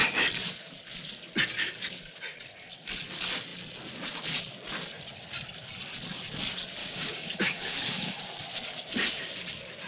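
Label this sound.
cattle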